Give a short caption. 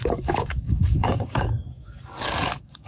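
Knocks and scrapes of things being handled and set down on a concrete surface.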